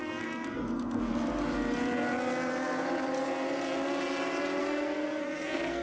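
Racing motorcycle engines running at high revs, a steady whine whose pitch climbs slowly over several seconds.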